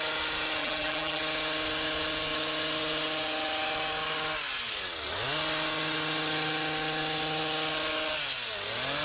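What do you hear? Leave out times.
Stihl HS56C two-stroke gas hedge trimmer running at high throttle while its blades shear through a shrub.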